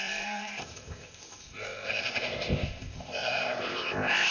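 Zwartbles sheep bleating: three or four long, wavering bleats, some from different sheep overlapping.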